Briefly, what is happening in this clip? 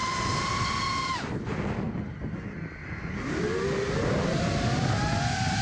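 FPV quadcopter's motors whining in flight over a rush of air noise.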